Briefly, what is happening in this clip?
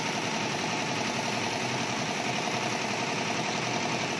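Yonthin multi-head computerized embroidery machine stitching at speed: a steady, rapid mechanical clatter of the needle bar working through the fabric.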